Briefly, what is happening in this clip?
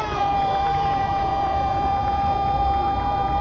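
Football TV commentator's goal call: excited fast shouting with falling cries.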